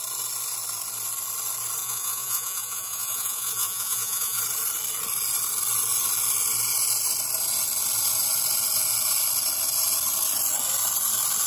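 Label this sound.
wind-up toy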